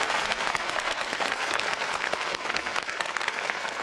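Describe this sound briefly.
Audience applauding.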